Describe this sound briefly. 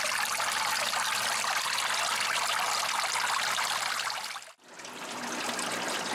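Water trickling and splashing steadily down from a DIY evaporative cooler's pump-fed pad into its plastic water tote, over the box fan's steady running.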